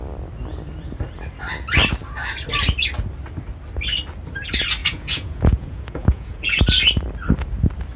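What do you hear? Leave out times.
Budgies chirping and squeaking in short bursts.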